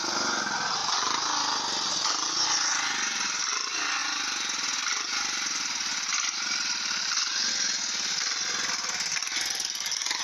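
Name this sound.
motorcycle engine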